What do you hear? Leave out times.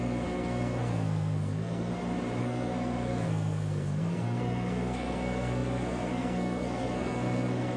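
Compact farm loader's engine running steadily at working revs, with a steady whine from the drive over it; the revs dip briefly a few times as the machine slows and picks up again.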